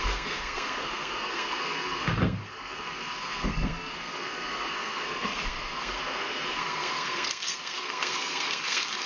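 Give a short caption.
A steady mechanical whir like a running motor or fan, with a few short knocks and some rustling on top.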